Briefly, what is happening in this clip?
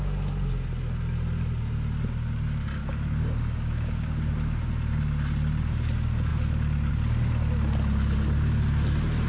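Off-road jeep's engine running at low revs as it crawls over rough dirt.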